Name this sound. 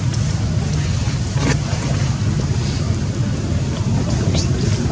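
engine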